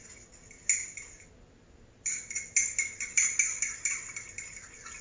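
A utensil clinking rapidly against a mug while beating eggs inside it. It stops briefly about one and a half seconds in, then starts again.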